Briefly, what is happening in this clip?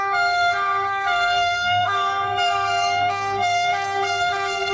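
Locomotive horn sounding a chord of several tones.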